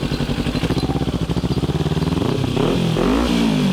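Kawasaki Ninja 300's parallel-twin engine running at low speed, then rising and falling in pitch twice from about two and a half seconds in as the throttle is opened and eased.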